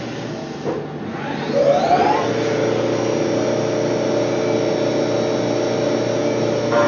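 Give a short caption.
Tormach 1100MX CNC mill changing to a big end mill. Three short hisses of compressed air come from the pneumatic tool change.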